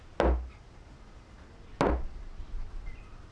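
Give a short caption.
A large hand-made wooden mallet.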